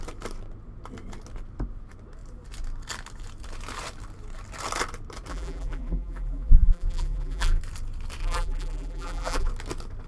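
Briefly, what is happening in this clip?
Trading card packs and their wrapping being torn open and crinkled by hand, with irregular crackles and tearing throughout and a few dull bumps of handling.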